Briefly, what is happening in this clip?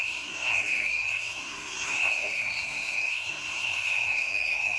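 Handheld rotary tool with a small sanding drum whining at high speed as it grinds down the plastic housing of a number plate light.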